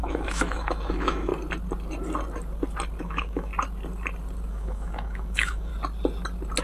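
A person chewing a mouthful of cauliflower and pasta casserole close to the microphone: many small, faint mouth clicks and soft bites, over a steady low hum.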